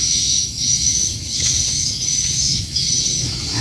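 Insects trilling in a steady high-pitched chorus that swells and dips every second or so.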